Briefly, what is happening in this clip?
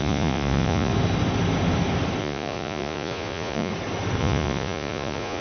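Steady machine-shop noise from running CNC machinery, a continuous hum with a few faint steady tones, swelling louder a few times.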